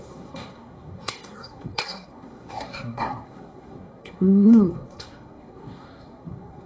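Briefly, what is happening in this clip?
Cutlery clinking and scraping against plates while eating, a scatter of sharp separate clicks. A short voiced sound.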